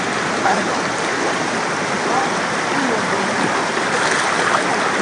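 Shallow river flowing over a stony bed: a steady, even rush of running water.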